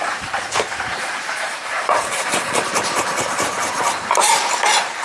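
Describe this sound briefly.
Kitchen knife dicing an onion on a wooden cutting board.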